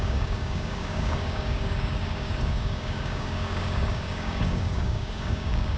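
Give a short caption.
Outboard motor of a small fishing boat running steadily at speed, with water rushing past the hull and wind rumbling on the microphone.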